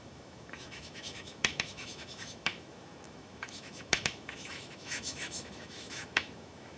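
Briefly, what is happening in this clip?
Chalk writing on a chalkboard.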